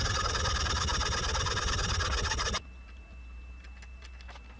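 Hand saw cutting back and forth through a carved jig-head blank held in a vise, widening the slot for the jig hook; the sawing stops abruptly about three seconds in, leaving a faint steady high tone and a few light clicks.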